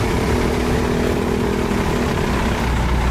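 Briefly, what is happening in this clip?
Heavy diesel trucks of a tank-transporter convoy driving past close by, their engines running loud and steady.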